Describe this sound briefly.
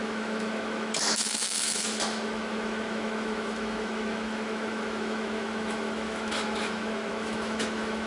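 MIG welder tack-welding a sheet-steel patch panel onto a rusted truck fender.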